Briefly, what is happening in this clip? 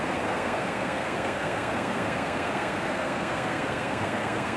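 Water pouring over a small river weir and churning in the whitewater below: a steady, unbroken rush.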